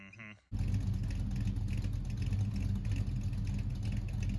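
Dodge Demon 340's 340 cubic-inch small-block V8 idling steadily just after startup, with a light ticking that the owner puts down to valve-train noise on startup that always clears up. The loud idle begins suddenly about half a second in, after a quieter, higher-pitched engine sound.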